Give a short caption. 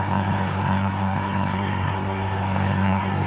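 Flory-built tracked pruning shredder, its 450-horsepower engine and front hammer mill running, a steady even drone made of several constant low pitches.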